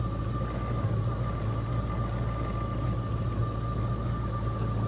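Jet ski engine running steadily at low speed, a constant low hum with a thin, steady high tone above it.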